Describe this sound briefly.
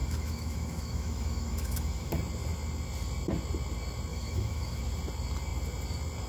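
Crickets chirping steadily.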